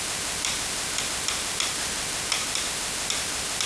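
Interactive whiteboard pen tip clicking against the board as numbers are written: about eight short, sharp ticks at uneven intervals over faint hiss.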